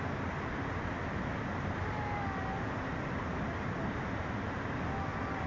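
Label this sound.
flowing water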